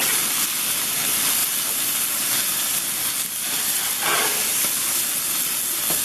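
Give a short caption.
Thick hamburger patties sizzling over open flames on a grill, with a steady hiss as fat drips and flares up in the fire. A few short crackles come through now and then.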